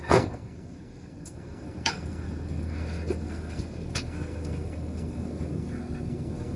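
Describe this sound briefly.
Class 170 Turbostar diesel multiple unit at a platform: its doors beep a pulsed warning as they open.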